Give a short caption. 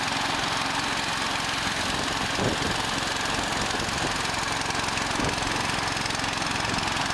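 Air-blast mist sprayer towed by a quad bike, running: a loud, steady rush of air from its large axial fan over the steady hum of an engine.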